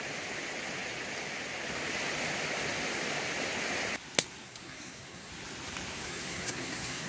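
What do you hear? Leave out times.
Small twig fire catching and burning, with a few sharp crackling pops over a steady hiss.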